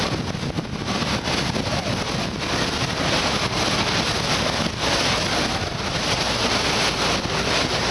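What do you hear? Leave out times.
Wind buffeting the microphone aboard a moving passenger motor ship, over the steady low drone of the ship's engine.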